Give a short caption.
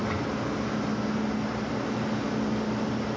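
Amphibious excavator's diesel engine running steadily under load, heard from the operator's cab.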